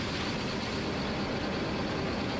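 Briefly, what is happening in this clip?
John Deere 9400 combine running steadily while harvesting corn, its diesel engine and threshing machinery heard up close from beside the rear wheel. It is a loud, unbroken drone.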